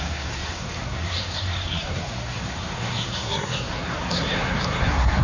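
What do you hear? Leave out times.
Small birds chirping now and then over a steady low outdoor rumble. A brief low thump.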